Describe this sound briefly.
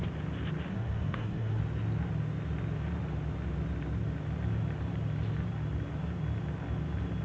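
Steady low mechanical hum.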